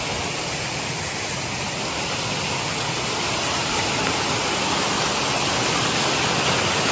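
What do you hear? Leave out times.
Mountain creek rushing in a whitewater cascade over boulders, a steady loud roar of falling water.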